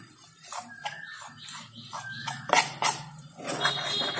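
A spatula scraping and knocking against a non-stick frying pan as a dry paneer filling is stirred, in irregular clicks and scrapes that are loudest near the end. Faint high whine-like tones come and go.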